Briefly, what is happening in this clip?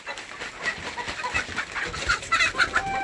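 A flock of chickens clucking and calling in quick, overlapping bursts.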